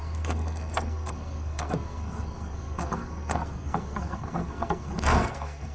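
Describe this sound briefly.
A door and its knob being worked.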